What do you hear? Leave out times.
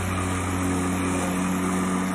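Erbauer ELM18-Li 36V cordless lawnmower's brushless electric motor running with a steady hum while the mower is pushed along, its blade cutting the grass.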